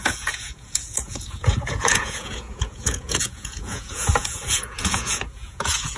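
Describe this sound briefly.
White card-stock envelope being folded along its score lines and pressed flat by hand: scattered paper rustles, scrapes and a few sharp taps.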